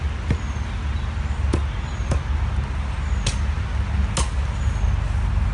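Hatchet chopping wood: about six sharp chops at uneven intervals, the loudest about four and a half seconds in, over a steady low rumble.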